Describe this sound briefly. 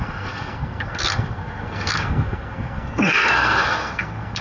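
Scattered clicks and light knocks of gloved hands handling parts and wiring under an SUV's rear suspension.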